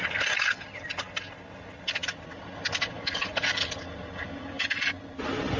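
A brittle shell being cracked and peeled apart by hand: several short bursts of crackling snaps. Near the end a steady hiss comes in.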